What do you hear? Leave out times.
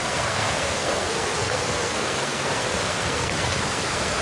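Heavy rain falling, a steady dense hiss.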